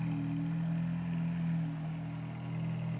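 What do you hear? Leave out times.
Ferrari F430's 4.3-litre V8 with a custom Nouvalari Engineering exhaust, idling steadily.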